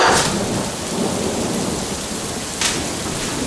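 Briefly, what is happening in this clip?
Thunderstorm.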